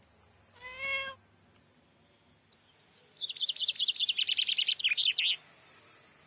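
A cat meows once, briefly, about a second in. Then a songbird sings a fast trill of high chirps that falls slightly in pitch, lasting nearly three seconds.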